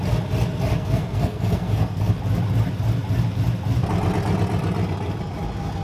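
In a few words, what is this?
truck engine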